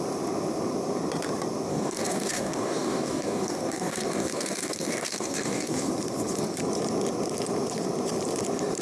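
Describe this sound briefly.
Backpacking gas stove burning steadily under a pot of water, a continuous hiss.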